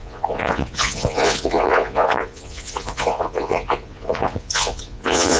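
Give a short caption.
Close-miked eating of black bean noodles (jjajangmyeon): mouthfuls of noodles slurped in and chewed, with irregular wet mouth sounds.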